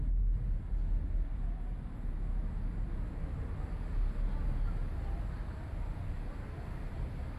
Beitou, Taipei - In the bottom of the track
In the bottom of the track, Environmental Noise, Sony PCM D50 + Soundman OKM II